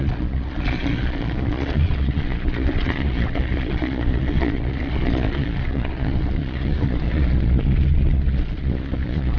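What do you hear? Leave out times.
Wind buffeting the microphone of a handlebar-mounted camera on a mountain bike at speed, over the steady rumble of tyres on a dirt trail and frequent rattles from the bike going over bumps.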